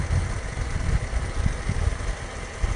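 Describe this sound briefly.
Wind buffeting the phone's microphone.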